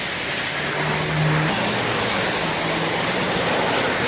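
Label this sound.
road traffic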